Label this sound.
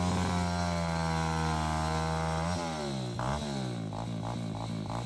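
dirt bike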